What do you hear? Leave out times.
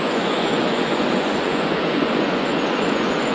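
Steady rushing of a shallow river's water running over stones.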